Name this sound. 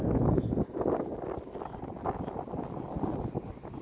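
wind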